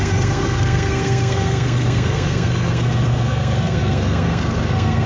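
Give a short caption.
Freight train of boxcars rolling past, steel wheels on rails giving a steady rumble and clatter.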